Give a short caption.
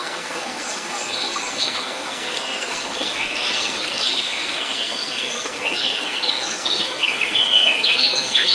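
A chorus of many small birds chirping and twittering in quick short notes over a steady hush of flowing water.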